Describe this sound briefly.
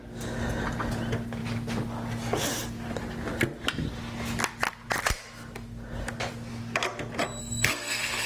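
Clicks, taps and knocks of hand tools on plastic headlight-housing parts and fasteners being worked, over a steady low hum.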